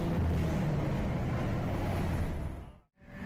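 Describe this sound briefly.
In-cabin sound of a turbocharged Subaru BRZ's flat-four engine at highway speed, droning steadily over road and wind noise. Its pitch creeps slowly up and steps down a few times.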